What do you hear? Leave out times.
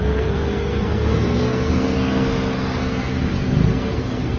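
Approaching twin-engine propeller plane on final approach, its engines giving a steady hum that rises slightly in pitch, over a low rumble of road traffic.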